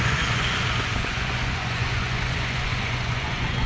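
Busy street traffic: the engines of cars, minibuses and motorcycles running and idling in a steady, even wash of road noise.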